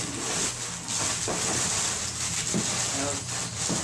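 Plastic bags and packing material rustling and crinkling as hands dig through a cardboard box, with a few sharp crackles.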